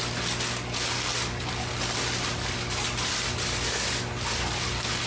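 Aluminium foil crinkling as it is folded and pressed by hand around a whole fish, in irregular rustles.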